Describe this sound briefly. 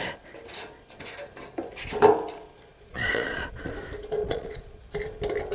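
Scattered light metal clinks and scrapes from hands working on a portable generator while its fuel tank is opened and checked for fuel; the engine is not running.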